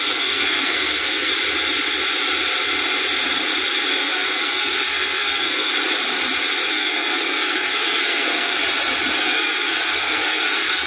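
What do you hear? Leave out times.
Steady machinery noise of a spice-grinding plant, a constant rushing hiss with several whining tones through it.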